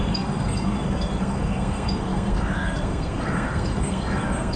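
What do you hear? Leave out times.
Many small Japanese iron wind bells on thin metal rods tinkling faintly and irregularly in a light breeze, scattered high rings over a low steady hum.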